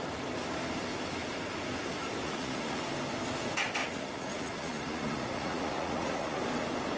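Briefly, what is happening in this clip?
Freight train of container and tank-container wagons rolling past with a steady rumble of wheels on rail. A few short, high wheel squeals are heard.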